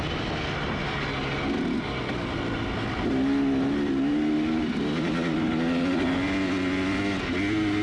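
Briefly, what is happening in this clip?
Two-stroke engine of a 2018 Husqvarna TX300 enduro dirt bike under riding load, its pitch repeatedly climbing as it accelerates and dropping with each shift or throttle-off, over steady wind and trail noise.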